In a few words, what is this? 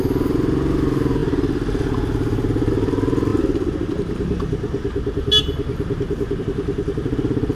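motorcycle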